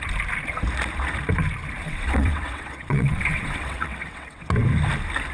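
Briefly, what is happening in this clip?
C1 sprint canoe underway, heard from a camera on the boat: water rushing along the hull.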